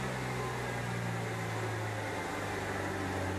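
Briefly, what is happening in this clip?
Toyota 4A-GE 1.6-litre four-cylinder with 52 mm individual throttle bodies pulling at full throttle on a chassis dyno, revs climbing steadily through a power run to the top end.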